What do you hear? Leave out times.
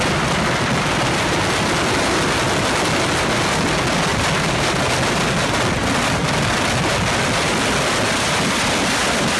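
Kerala temple fireworks (vedikkettu): massed ground-level firecrackers going off in an unbroken rapid barrage, so loud they overload the microphone into a solid wall of noise.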